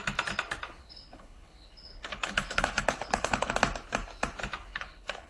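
Typing on a computer keyboard: a short run of key clicks, a pause of about a second, then a long fast run of keystrokes that thins out near the end.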